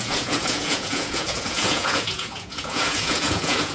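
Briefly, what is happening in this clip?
Irregular crinkling and rustling of food packaging being handled on a kitchen counter.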